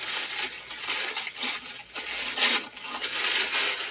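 Tissue wrapping paper and a plastic bag rustling and crinkling as hands pull them back off new sneakers in a cardboard shoebox, in uneven surges.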